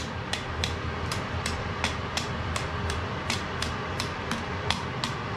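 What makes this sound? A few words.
hammer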